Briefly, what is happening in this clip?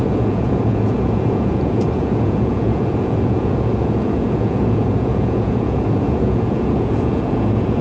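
Steady cabin noise inside a Bombardier CRJ200 regional jet in flight: the even drone of the engines and rushing air with a strong low hum.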